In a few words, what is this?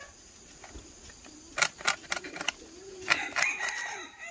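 chopping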